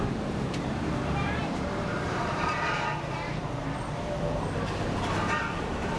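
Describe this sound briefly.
Busy city street ambience.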